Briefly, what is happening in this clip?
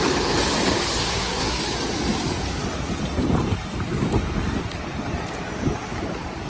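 A heavy truck passing close by on the road.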